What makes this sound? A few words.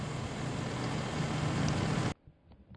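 vehicle engine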